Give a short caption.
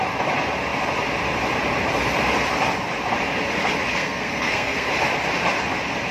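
Passenger train running at speed: a steady rush of wind and rumble of wheels on the rails, with an occasional faint click.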